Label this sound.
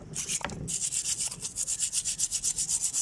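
toothbrush scrubbing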